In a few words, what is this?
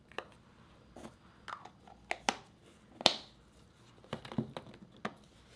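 plastic eggs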